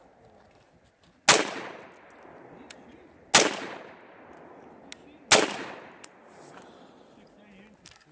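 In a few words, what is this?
gunshot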